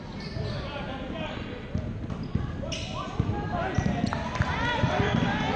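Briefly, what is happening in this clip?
A basketball being dribbled and bouncing on a hardwood gym floor during play, the thuds echoing in the large hall, with many voices of players and spectators.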